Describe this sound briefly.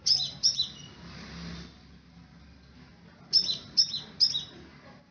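Caged crimson sunbird (sepah raja) calling: short, sharp, high chirps given in quick pairs and triplets, repeated dozens of times.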